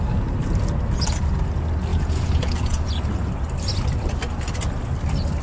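Water sloshing around a small boat and dip nets working in the water, over a steady low rumble, with scattered light clicks and knocks.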